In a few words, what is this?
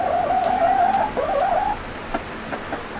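chicken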